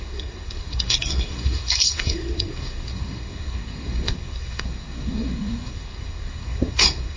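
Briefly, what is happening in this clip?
Metal tweezers picking at skin close to the microphone: faint handling rustle with a few sharp clicks.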